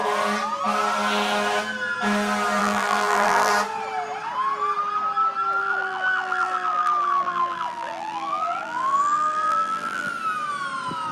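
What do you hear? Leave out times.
Fire engine sirens: several wailing at once, rising and falling and overlapping.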